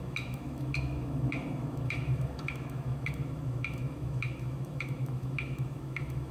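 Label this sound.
dripping tap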